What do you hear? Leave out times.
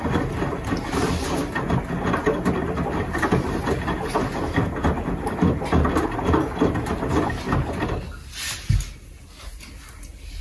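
Samsung WW90J5456FW front-loading washing machine tumbling laundry in soapy water.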